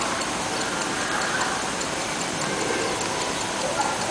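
Circa-1896 IWC pocket watch movement ticking faintly, a rapid, even tick.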